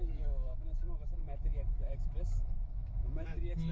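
Low, continuous engine and road rumble inside the cabin of a moving Mahindra vehicle, with voices talking over it.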